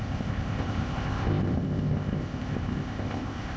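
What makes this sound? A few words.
tractor engine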